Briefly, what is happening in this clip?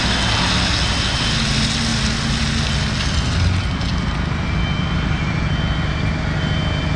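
Heavy diesel machinery engine running steadily.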